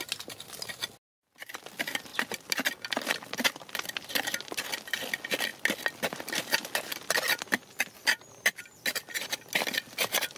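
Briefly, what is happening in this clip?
Hand digging in stony red soil: a tool blade scraping and chopping the dirt, with many quick sharp clicks and clatters of small stones and clods being raked and tossed.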